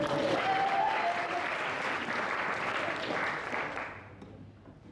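Audience clapping and applauding, with a single voice calling out over it in the first couple of seconds. The applause dies away about four seconds in.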